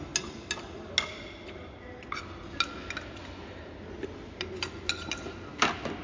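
Metal spoon clinking and scraping against a bowl and plastic meal tray while eating, in sharp irregular clinks with brief ringing. The loudest knock comes about five and a half seconds in.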